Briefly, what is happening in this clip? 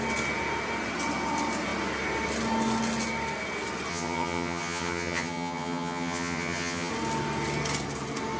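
Sanitaire commercial upright vacuum running steadily as it is pushed over carpet, with a steady motor whine.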